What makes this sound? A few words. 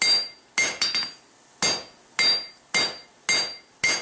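hammer and anvil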